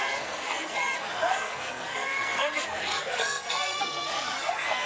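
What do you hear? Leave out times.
High school football crowd in the stands, with many voices talking, shouting and cheering at once, among them higher-pitched yells of young people.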